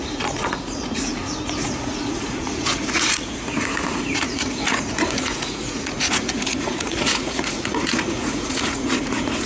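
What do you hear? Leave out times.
Dry coconut fibre (coir) crackling and rustling in irregular snaps as fingers push onion pieces into it in a plastic tub. A faint steady hum runs underneath.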